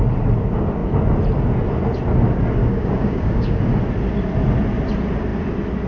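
Steady low rumble of distant traffic, with a faint constant hum in it, and a few short high bird chirps every second or two.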